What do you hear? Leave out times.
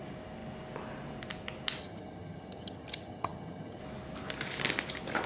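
Small plastic Lego pieces being handled and pressed together by hand: a few sharp, separate clicks with a stretch of softer rattling and tapping in between.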